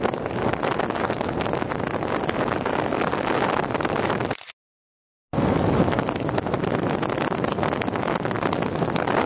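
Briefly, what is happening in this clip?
Wind buffeting the microphone through an open car window, with the rumble of a vehicle driving on a dirt road.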